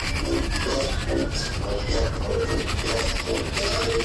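Faber-Castell Oil Base pencil shading on tempera-coated cardstock: quick, faint, repeated scratchy strokes as dark tone is hatched in.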